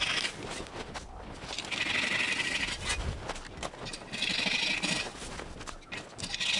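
A hand pruning saw cutting the lower branches of a spruce: a few slow rasping strokes, each about a second long, a second or two apart.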